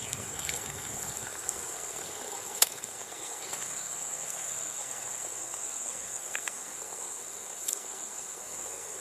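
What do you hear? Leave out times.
Insects chirring in one steady, high-pitched drone, with a few sharp clicks and faint low thuds scattered through it.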